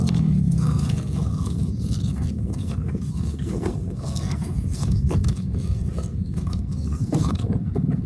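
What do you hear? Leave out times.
Thin bamboo stick scraping and jabbing into damp soil and crunching the loose clods while digging out a crab burrow.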